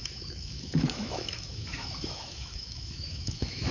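Wood campfire crackling faintly with scattered small pops, over a steady high-pitched whine. About a second in there is one brief low sound.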